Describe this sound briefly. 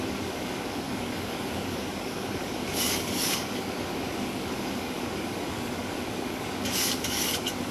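Steady rush of airflow and engine noise in a Boeing 737 cockpit on final approach.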